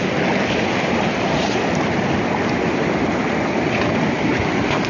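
Steady wash of sea waves on the shore, with a few light clicks near the end.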